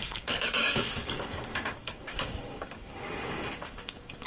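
Scattered light clicks and taps as a folding rule is laid along a plastic brick model, its segments knocking against the bricks and the desk. The clearest tap comes about half a second in.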